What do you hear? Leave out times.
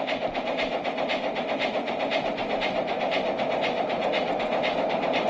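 LGB 20273 Rhaetian Railway G-scale model steam locomotive's onboard sound system chuffing steadily while its wheels clatter along the track.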